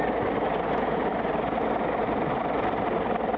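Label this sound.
helicopter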